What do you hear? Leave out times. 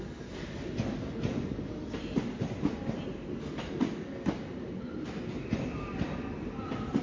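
LNER Azuma train running past close by, a steady rumble from the wheels and running gear with frequent sharp clicks as the wheels cross rail joints and points. It slows as it comes in alongside the platform.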